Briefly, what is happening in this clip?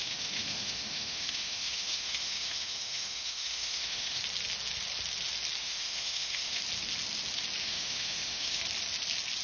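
Heavy rain pouring onto grass and a road: a dense, steady hiss.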